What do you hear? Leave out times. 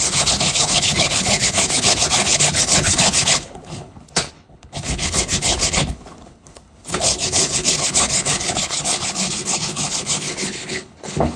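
Raw peeled potatoes grated by hand on a metal box grater into an enamel bowl: fast, even rasping strokes.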